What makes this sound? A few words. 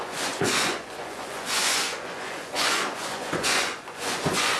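breathing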